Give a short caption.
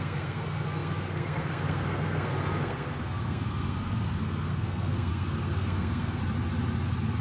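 Light aircraft's piston engine and propeller droning steadily in cruise flight, heard from inside the cockpit.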